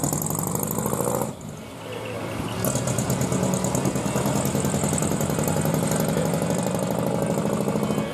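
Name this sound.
truck engine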